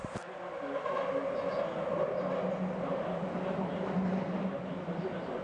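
Nagoya subway 5050 series train running, heard from inside the car: a steady rumble with a low hum.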